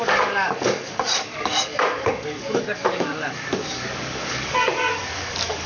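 Large knife scraping the scales off a whole koduva (Asian sea bass): a run of short, irregular rasping strokes, about two a second, as the blade is drawn down the fish held upright on the cutting block.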